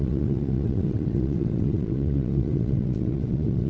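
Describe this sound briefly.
Jet airliner's takeoff roll and liftoff heard from inside the cabin: a loud, steady low rumble of the engines at takeoff power and the wheels on the runway.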